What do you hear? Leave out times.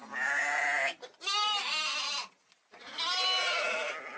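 Young sheep bleating over and over, about eight calls in a row, each call pitched and wavering, separated by short pauses.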